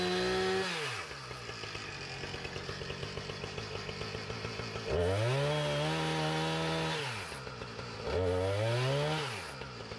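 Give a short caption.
Gas chainsaw running at full throttle.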